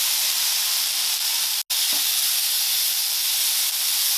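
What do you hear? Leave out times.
Chicken seekh kebabs sizzling in a little oil on an electric griddle.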